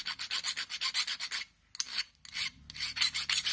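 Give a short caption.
Small hand file scraping back and forth along the edges of a new brake pad's steel backing plate, filing off paint so the edges sit smooth. It comes in runs of quick strokes broken by short pauses.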